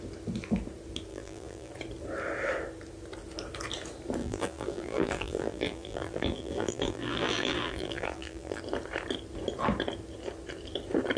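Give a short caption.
A person chewing and biting chicken curry and puri close to the microphone, with many short, sharp, wet mouth clicks. A steady faint hum runs underneath.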